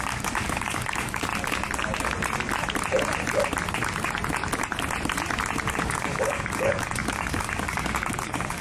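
Ringside spectators applauding, a dense patter of many hands clapping, with a few voices mixed in.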